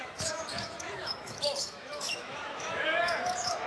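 Basketball game court sound: a ball bouncing on the hardwood floor, with short high squeaks scattered through it.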